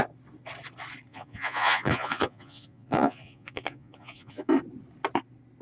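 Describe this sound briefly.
Hands opening a factory-sealed 2013-14 Upper Deck The Cup tin box of hockey cards: irregular scrapes, crackles and sharp clicks as the sealed tin is worked open, the inner box pulled out and the stack of cards set on the table.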